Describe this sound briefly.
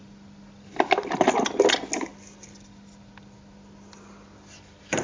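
Hand-handling clatter of a PCB holder on a workbench.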